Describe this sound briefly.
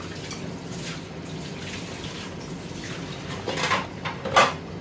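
Curry boiling in an open steel pressure-cooker pot, a steady low bubbling throughout.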